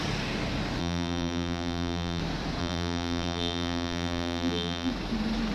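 Road traffic noise with a minibus engine running close by as the bus pulls up alongside. Two brief high beeps sound about halfway through.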